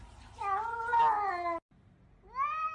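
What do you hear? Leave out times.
Cat meowing.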